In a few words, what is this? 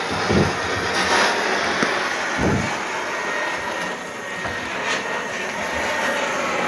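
welding torch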